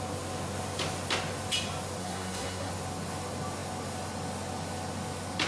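Fabric laser-cutting machine running with a steady low hum and faint steady tones. A few sharp clicks break through, three close together about half a second in and a louder one near the end.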